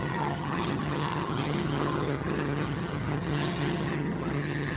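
Motocross bike engines running hard as riders race round a dirt track, the pitch rising and falling with the throttle.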